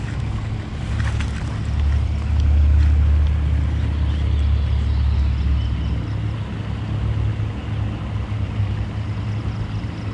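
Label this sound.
wind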